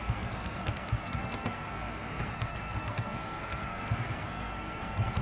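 Typing on a computer keyboard: a run of quick, irregular key clicks with a faint steady tone underneath.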